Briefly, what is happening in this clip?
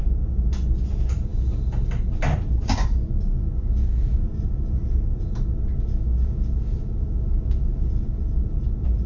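A Domino RBDe 560 electric multiple unit running, heard from the driver's cab.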